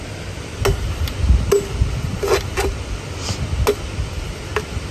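Machete chopping at the husk of a green jelly coconut to open it: a series of sharp, irregularly spaced chops, the loudest about two seconds in.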